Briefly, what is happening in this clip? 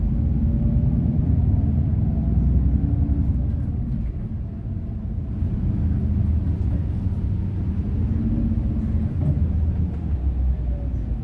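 Inside a city bus while it drives.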